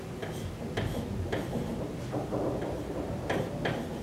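Pen tip tapping and sliding on an interactive smart board's screen during handwriting: a series of light, irregular clicks.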